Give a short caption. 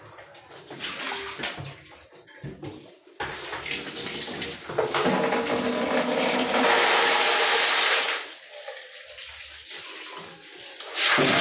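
Water splashing in a stainless-steel kitchen sink as grains are rinsed in plastic bowls to wash the dust out.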